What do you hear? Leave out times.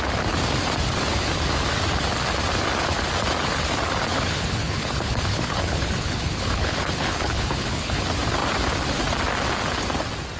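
Heavy rain pouring onto a lake's surface and the bankside foliage, a dense steady hiss.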